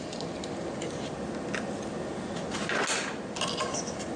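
Thin clear plastic acetate sheets being handled and lifted off a stencil, with a few light ticks and one louder rustle about three seconds in, over a steady hiss.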